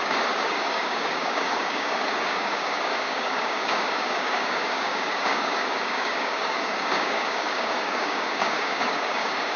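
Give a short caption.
River water rushing steadily as it spills over a drop into churning white water.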